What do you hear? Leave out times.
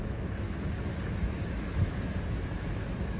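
Wind rumbling on the microphone over a steady low outdoor drone, with a faint steady hum.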